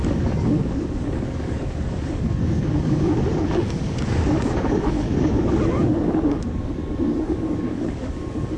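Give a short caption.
Snowboard riding down a groomed run: the board's edges scrape and hiss on the corduroy snow under steady wind noise on the microphone, swelling and easing with the turns.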